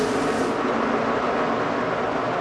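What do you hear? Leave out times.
A pack of NASCAR Sprint Cup stock cars racing at speed, their V8 engines making a layered drone whose pitch slides down and up as cars pass the trackside microphones.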